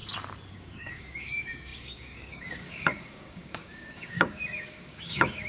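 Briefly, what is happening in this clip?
Kitchen knife cutting a peeled potato into sticks on a wooden board.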